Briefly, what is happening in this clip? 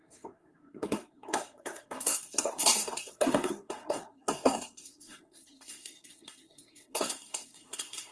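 Dishes and cutlery clattering and clinking against each other and the stainless steel sink while being washed by hand, in irregular knocks.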